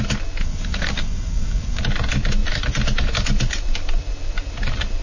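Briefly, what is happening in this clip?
Typing on a computer keyboard.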